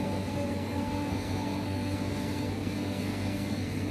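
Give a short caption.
SANY hydraulic excavator working.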